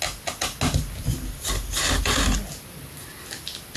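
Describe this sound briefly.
Hands working over a laptop's keyboard and plastic case: irregular plastic clicks and taps.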